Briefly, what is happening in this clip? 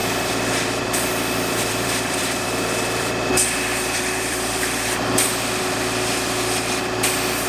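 Media blast cabinet in use: a steady hiss of air and abrasive from the blast gun stripping small pressed-steel toy truck parts, with scattered sharp ticks.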